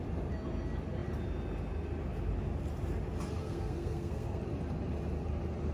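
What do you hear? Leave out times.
Steady low rumble of a vehicle's engine and tyres, heard from inside the cabin while driving on a wet road in the rain, with a constant hiss over it.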